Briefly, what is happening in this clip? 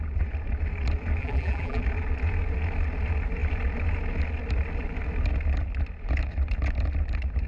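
Wind buffeting the microphone of an action camera mounted low on a moving mountain bike, over tyre noise on a dirt road and scattered sharp clicks and rattles from the bike.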